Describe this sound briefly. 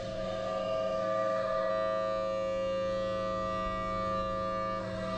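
Federal Signal Thunderbolt 1000T outdoor warning siren sounding its steady alert tone at full pitch, very loud, with the level swelling and easing a little as the rotating horn sweeps around.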